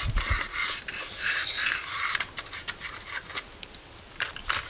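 Dry, scratchy scraping of weathering paint being dragged across a plastic model locomotive shell, most continuous in the first couple of seconds, then breaking into scattered light taps and clicks with one sharper click near the end.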